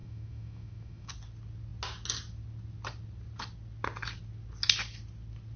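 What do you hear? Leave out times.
Glittery pink slime being squeezed and kneaded by hand, giving irregular sharp crackles and pops over a steady low hum.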